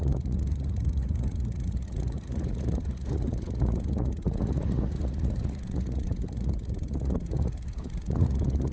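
Wind gusting and buffeting the microphone, over the wash of choppy sea water against the boat's hull.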